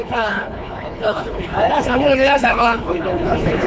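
People talking and chattering nearby, with one voice loudest about two seconds in.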